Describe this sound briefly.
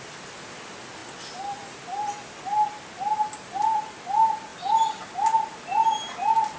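Wonga pigeon calling.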